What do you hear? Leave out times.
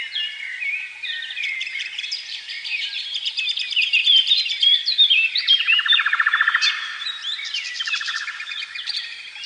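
Many birds chirping and twittering together in a dense, continuous chorus of short high calls and trills.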